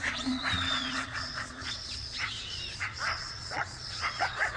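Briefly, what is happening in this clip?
Night ambience of insects shrilling with a steady high drone, and frogs croaking in short repeated calls.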